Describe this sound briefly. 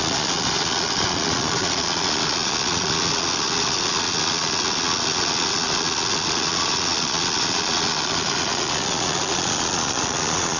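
Tractor-driven Mayur thresher running steadily while threshing mung bean crop, its drum and fans with the tractor engine underneath.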